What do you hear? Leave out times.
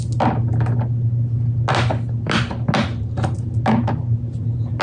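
Silicone pop-it bubbles being pressed, popping in sharp, irregular clicks, often in quick pairs or small runs, with dice now and then rattling in the hand and clattering onto the silicone board. A faint steady low hum sits under it.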